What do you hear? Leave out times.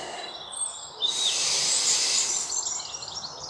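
A person breathing deeply and audibly in a steady, paced rhythm.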